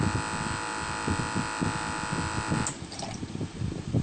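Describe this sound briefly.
Small aquarium air pump running with a steady buzzing hum.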